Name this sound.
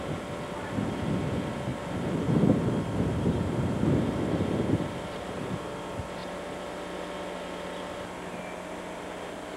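wind noise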